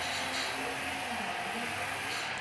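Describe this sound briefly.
HO-scale model trains running on a layout: a steady rolling whir and rattle of small wheels on track. The sound changes abruptly several times.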